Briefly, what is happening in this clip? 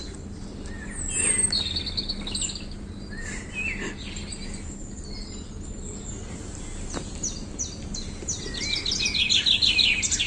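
Birdsong, many short chirps and trills, played from a nature video through a phone's small speaker, with a faint steady hum underneath.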